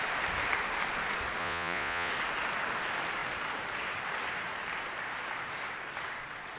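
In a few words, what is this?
applause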